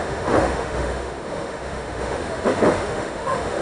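A few soft clicks and knocks of an air rifle being handled and reloaded between shots, over a steady background rush of noise.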